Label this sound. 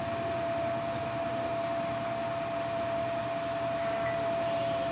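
hum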